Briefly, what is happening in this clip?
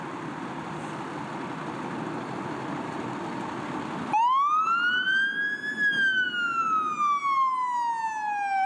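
Fire ladder truck responding.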